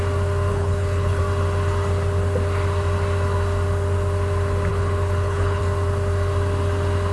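Steady low background hum with two fainter steady tones above it and a light hiss, unchanging throughout: the noise floor of the voice-over microphone with no other sound.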